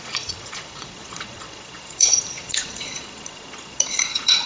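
Metal fork clinking and scraping against a glass plate while scooping up buckwheat, with a sharp clink about two seconds in and a cluster of clicks near the end.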